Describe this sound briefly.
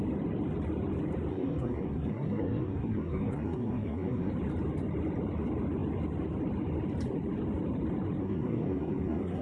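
Steady, even rumble of a jet airliner's engines and the rushing air, heard inside the passenger cabin while climbing after take-off.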